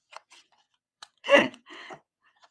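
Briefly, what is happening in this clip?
Hands handling craft supplies: a stamp, a cleaning cloth and a sheet of foam adhesive dots, making scattered light clicks and rubs.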